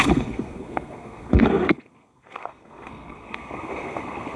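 Shallow seawater sloshing and lapping around a wading angler: a couple of short loud swishes in the first two seconds, then a steady wash of moving water.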